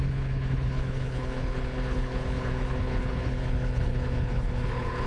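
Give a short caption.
Yamaha MT-09 SP's three-cylinder engine running under way, first at a steady pitch.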